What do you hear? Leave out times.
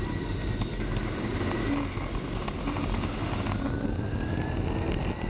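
Stock car engine at racing speed heard from an onboard camera on the car, loud and unbroken, its pitch rising and falling as the throttle is worked through the laps.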